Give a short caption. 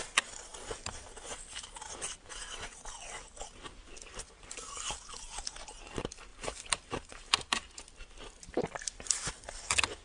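Close-miked biting and chewing of fluffy, frost-like ice, crunching with many sharp crackles throughout.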